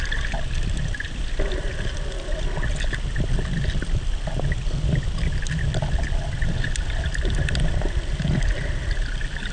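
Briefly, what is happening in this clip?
Underwater sound picked up by a submerged camera: a low, steady rumble of moving water with scattered faint clicks.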